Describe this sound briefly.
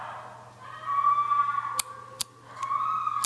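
A teenage girl shrieking in the flat upstairs, heard muffled through the ceiling: three long, high, held screams, with a few sharp knocks between them.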